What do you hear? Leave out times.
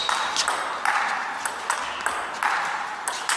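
Table tennis rally: the ball clicking sharply off the players' rubber bats and bouncing on the table.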